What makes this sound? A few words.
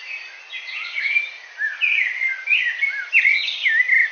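bird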